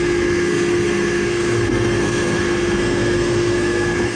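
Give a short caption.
Steady electrical hum made of several constant tones.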